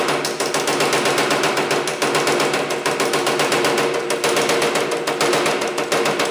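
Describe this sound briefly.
Baileigh power hammer running at about 400 rpm, its ram striking in a fast, unbroken rattle of blows as an aluminium body panel is worked between the dies to stretch it, with a couple of brief lulls.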